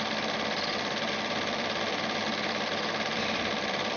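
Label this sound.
film projector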